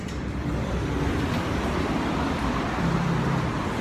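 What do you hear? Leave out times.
Steady traffic noise from a busy city road, with motor vehicles running past.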